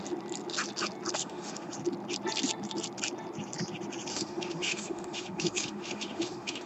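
Marker pen scratching out a name on a paper label stuck to a padded mailer: many short, faint strokes, with a rustle of the envelope being handled near the start.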